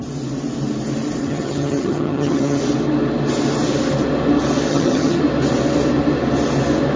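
Airbrush spraying paint: a steady hiss of air that starts just after the beginning, its high edge cutting out briefly about once a second as the trigger is eased, over a steady low hum.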